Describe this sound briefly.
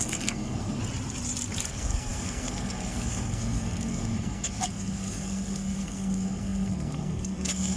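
Hands crumbling soft red dirt into a tub of water and squeezing the mud: wet sloshing and splashing, with crumbs pattering into the water.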